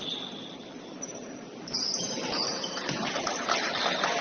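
Basketball game sounds on a gym court: short high sneaker squeaks and a few sharp knocks of the ball over a background hubbub that gets louder about two seconds in.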